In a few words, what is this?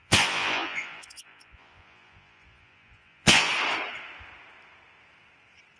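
revolver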